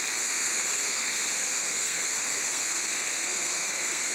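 Steady, loud rushing noise of wind and sea: an even hiss without breaks.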